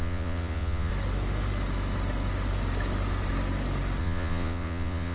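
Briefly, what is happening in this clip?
BMW R1200GS Adventure's boxer-twin engine running steadily under way, with tyre and wind noise from riding a gravel track.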